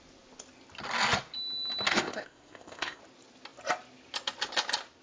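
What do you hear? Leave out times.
Electric pressure cooker's metal lid being twisted open and lifted off, scraping and clattering.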